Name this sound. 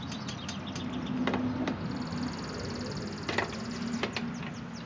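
trailer winch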